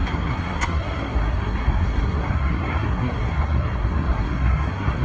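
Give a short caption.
Steady low rumble of distant city traffic.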